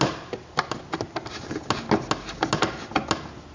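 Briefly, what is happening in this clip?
Screws being tightened by hand into a motorcycle side cover: a run of faint, irregular small clicks and ticks.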